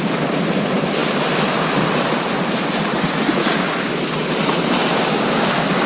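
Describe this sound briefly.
Sea surf breaking and washing up the beach, with wind buffeting the microphone.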